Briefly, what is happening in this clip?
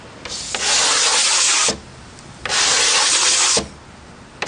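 Sandpaper rubbed by hand along the wooden deck of a hollow wooden surfboard in back-and-forth strokes, smoothing out sanding marks. A few short strokes come first.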